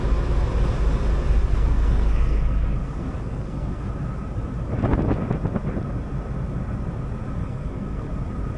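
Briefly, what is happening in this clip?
Ferry under way: a steady low drone from the ship's engines with wind buffeting the microphone.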